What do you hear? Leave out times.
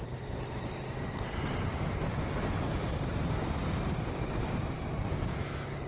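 Honda Gold Wing's flat-six engine running at low speed as the motorcycle rolls slowly, a steady low hum.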